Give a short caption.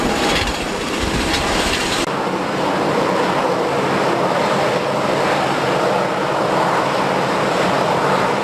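Airbus A320 jet engines running steadily at low power: a continuous whine and rumble from the airliner during pushback and taxi.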